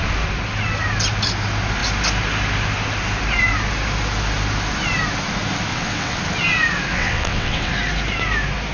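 A kitten meowing over and over: short, high-pitched meows, each falling in pitch, every second or two.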